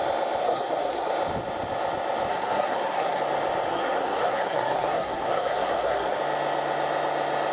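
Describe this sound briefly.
Small electric pump on a model fire truck running steadily, a constant whining hum, as it pumps foam onto a building.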